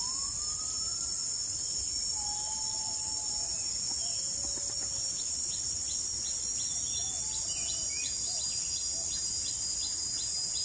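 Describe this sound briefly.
Steady high-pitched insect chorus.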